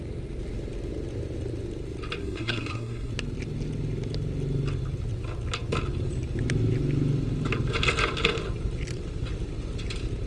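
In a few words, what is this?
cat eating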